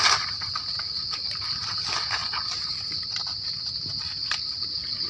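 Steady high-pitched drone of insects in the forest, with light crackling of dry fallen leaves being brushed aside by hand.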